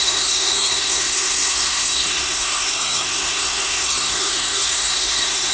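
Electric nail drill (e-file) running at a steady speed, its bit working along the cuticle of a fingernail during a hardware manicure. It gives an even, unchanging hum with a light hiss.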